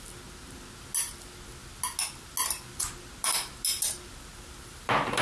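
Short clinks and knocks of kitchenware: a small glass bowl and a wire whisk handled against a plastic mixing bowl, about nine sharp taps starting about half a second in, then a brief longer scrape near the end.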